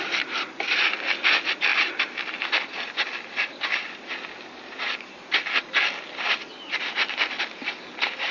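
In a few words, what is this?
scraping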